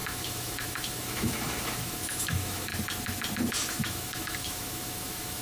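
Buttons on a TV remote being pressed over and over, a string of faint quick clicks that stops about a second before the end.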